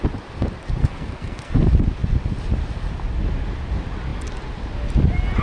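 Wind buffeting the camera microphone in low, uneven rumbles, gusting harder from about one and a half seconds in.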